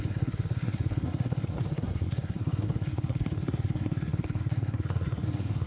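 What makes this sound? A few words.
motorcycle engine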